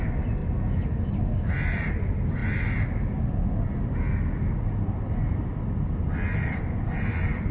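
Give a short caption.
A bird calling repeatedly.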